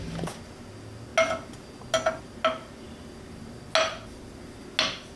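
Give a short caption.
Kitchen cooking sounds: several sharp knocks and clatters of cookware.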